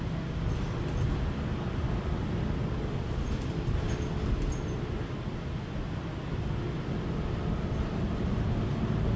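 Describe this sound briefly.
Cabin noise inside a New Flyer XDE60 diesel-electric hybrid articulated bus under way.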